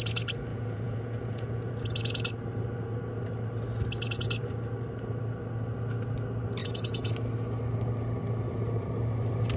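Baby parrot chicks in a heated brooder chirping in four short bursts of rapid, high calls, each under a second long and about two seconds apart. A steady low hum runs underneath.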